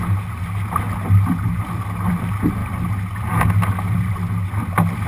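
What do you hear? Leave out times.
Water rushing and splashing along the hull of a Lightning-class sailing dinghy heeled over and sailing upwind, with wind buffeting the microphone and irregular knocks as waves slap the hull.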